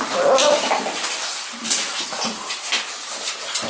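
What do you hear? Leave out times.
Six-week-old Shar-Pei puppies whimpering softly as they play, with scattered sharp clicks and scuffs of paws and bodies.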